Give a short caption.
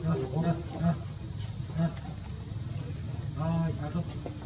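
Steady, high-pitched insect chorus, a continuous drone typical of crickets.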